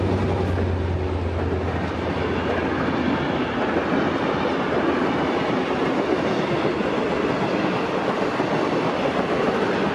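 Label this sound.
train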